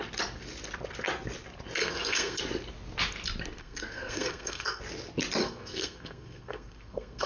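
Biting into and chewing juicy green orange wedges: irregular sharp crunches and wet mouth sounds, several a second at times.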